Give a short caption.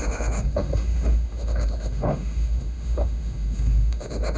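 Coloured pencil scratching on paper in short back-and-forth strokes as a flower is shaded in, with a few brief pauses between bursts of colouring.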